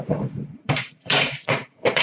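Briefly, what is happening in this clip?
Hands handling a metal trading-card tin, its pack and cards on a glass counter.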